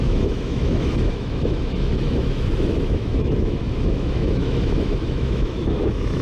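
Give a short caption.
Honda ADV 150 scooter underway at road speed: steady wind rush on the microphone, with engine and road noise beneath it.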